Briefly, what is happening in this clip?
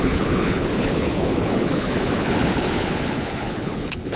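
Ocean surf washing up on a sandy beach, a steady rush with wind buffeting the microphone.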